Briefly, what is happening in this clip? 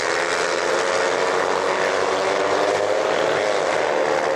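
Several kartcross karts with Citroën 2CV 602 cc air-cooled flat-twin engines racing together on a dirt track.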